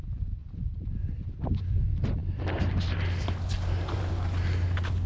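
Several runners' footsteps slapping on a concrete path over a steady low rumble, growing louder from about one and a half seconds in.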